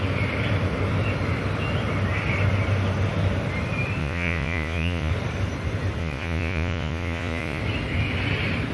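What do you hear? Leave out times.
Small birds chirping now and then over a low, steady rumble that slowly grows louder as a train approaches from far down the line.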